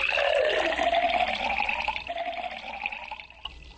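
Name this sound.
pouring tea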